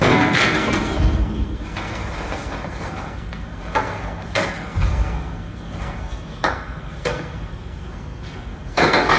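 Long metal stirring rod clanking and scraping against the stainless-steel tray of a commercial popcorn machine as freshly popped popcorn is pushed around. There is a loud clatter about half a second in, a run of lighter knocks through the middle, and another loud clatter near the end.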